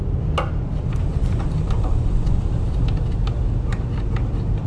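Socket ratchet clicking in short back-and-forth strokes, about two to three clicks a second, as a heat-shield bolt is backed out. A steady low hum runs underneath.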